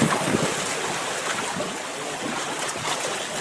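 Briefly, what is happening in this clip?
Wind on the microphone over water lapping around a fishing boat.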